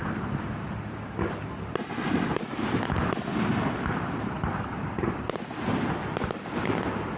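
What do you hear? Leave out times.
Aerial fireworks display.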